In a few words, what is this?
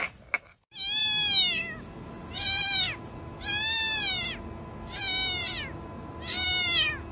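cat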